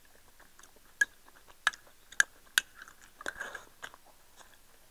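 A person eating rice from a bowl with chopsticks: quiet chewing, with about four sharp clicks of the chopsticks against the ceramic bowl.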